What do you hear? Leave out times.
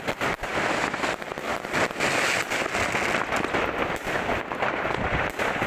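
Dense, continuous crackle of many fireworks and firecrackers going off at once, with sharp individual bangs all through it: a New Year's Eve fireworks barrage.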